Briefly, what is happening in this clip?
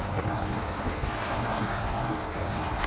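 Steady wind buffeting the microphone, a dense rushing noise heaviest in the low end.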